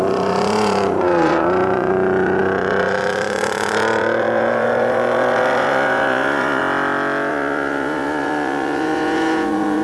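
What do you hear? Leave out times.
Tuned Nissan VQ 3.7-litre V6 engines at full throttle in a roll race, climbing in pitch through the gears. The pitch drops sharply at each of several upshifts, and the engines pull up again after each.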